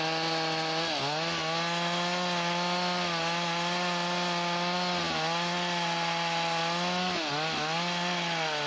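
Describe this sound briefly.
Two-stroke chainsaw at full throttle ripping lengthwise along a log of very hard wood.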